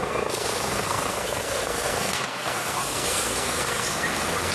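Loud, steady rumble of heavy vehicle engines, with one sharp crack about two seconds in.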